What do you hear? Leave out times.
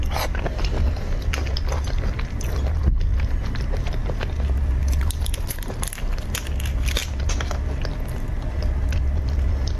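Close-miked eating sounds of red shrimp meat being bitten and chewed: many short wet clicks and smacks from the mouth, over a steady low hum.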